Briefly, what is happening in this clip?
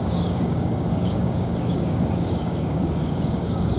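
Steady low drone of a distant engine, with faint short bird chirps now and then above it.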